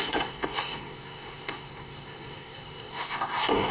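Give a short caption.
PVC pipe lengths sliding and knocking on a miter saw's metal table as they are pushed up against a wooden stop. A few scattered clacks and rubs.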